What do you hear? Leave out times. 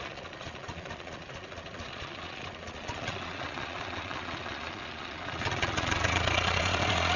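Swaraj 744 FE tractor's three-cylinder diesel engine idling with a fast chugging.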